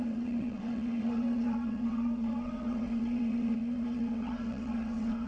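Steady hum at one constant pitch inside the cabin of an airport rail link electric train moving along the track, over a low running rumble.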